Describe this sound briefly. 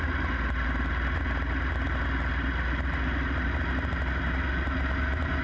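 Quarter midget race car's small single-cylinder engine running steadily at racing speed, heard up close from on board the car, with a heavy low rumble underneath.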